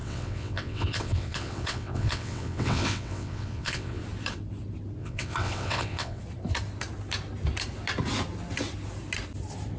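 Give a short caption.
Irregular light clicks and taps of moulding sand being scooped, dropped and pressed by hand around a steel spatula pattern in a wooden flask.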